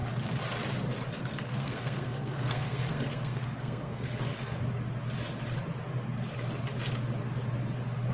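Aluminium foil rustling and crinkling in irregular bursts as foil-wrapped fish on a metal tray is handled into a small electric oven, with a light knock of the tray, over a steady low hum.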